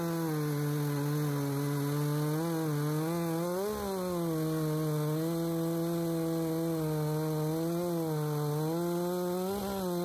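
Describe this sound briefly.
Gas chainsaw at full throttle ripping lengthwise through an apple log on a rail-guided milling jig.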